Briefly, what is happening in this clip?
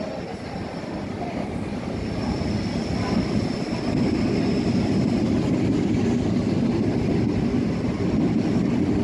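Electric multiple-unit commuter train running past the platform.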